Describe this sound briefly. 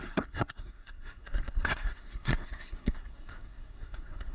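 Muffled voices picked up through a GoPro's waterproof housing, sounding narrow and nasal.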